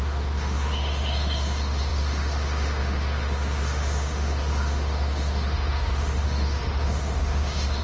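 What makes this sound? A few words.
bird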